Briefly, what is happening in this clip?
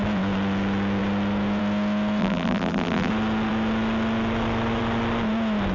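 Lada 2107 rally car's engine heard from inside the cabin, very loud, driven hard on a special stage.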